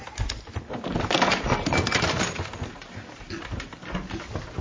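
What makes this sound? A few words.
body on table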